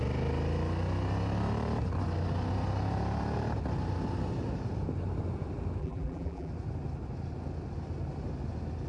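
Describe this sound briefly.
Honda Transalp 750 parallel-twin engine heard through a Euro 5 Akrapovic slip-on exhaust with a riveted-in baffle, recorded from the pillion seat while riding.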